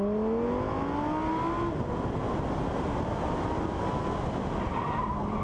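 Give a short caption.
Car engine pulling hard up a winding road, its note climbing and stepping through the gears, under heavy wind and road rush on an outside-mounted microphone.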